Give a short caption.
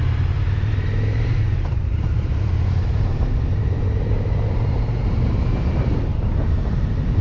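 Motorcycle engines pulling away and riding on the road, heard from a bike-mounted camera.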